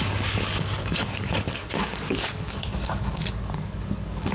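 DVD packaging being handled by hand: a cardboard slipcover and plastic case rustling, with scattered light clicks, the sharpest about two seconds in.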